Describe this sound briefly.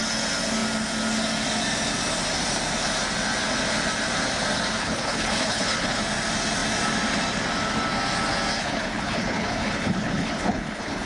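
Circular-saw log mill running steadily, its large blade cutting a log fed past it on a carriage.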